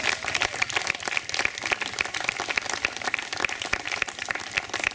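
A small crowd clapping and applauding a swimmer as she is introduced.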